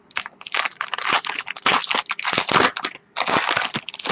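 Foil wrapper of a trading-card pack crinkling and tearing as it is ripped open and peeled off the cards, in an irregular run of crackles that stops near the end.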